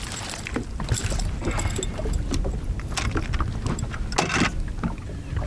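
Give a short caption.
Low steady rumble of wind and water around a bass boat, with scattered knocks and rattles on the deck as a landing net holding a bass is swung aboard and set down.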